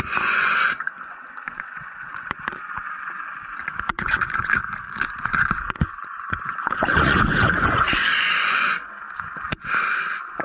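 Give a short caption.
Scuba diver breathing through a regulator underwater.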